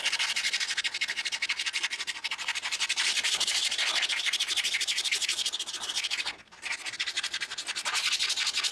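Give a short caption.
Abrasive paper rubbed rapidly back and forth by hand on the steel face of a hammer head, scouring off rust, in several spells broken by short pauses.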